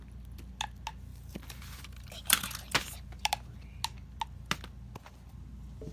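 Small plastic fidget toys being handled and set down on a paper sheet: scattered light clicks and taps, with a short louder rustle of paper and handling about two seconds in.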